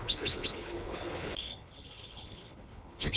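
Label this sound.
songbird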